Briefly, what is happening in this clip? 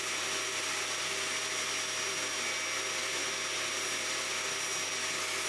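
Vacuum cleaner running steadily with a constant whine, an angle grinder also running in the background.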